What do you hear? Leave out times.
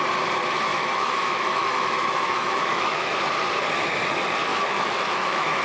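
Propane roofing torch burning steadily at an even level, its flame heating the underside of a modified-bitumen torch-down roll so that the melted bitumen bonds it to the layer below.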